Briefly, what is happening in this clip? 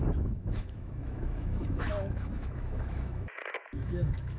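Charter boat's engine humming steadily low, with wind rushing on the microphone and faint voices on deck.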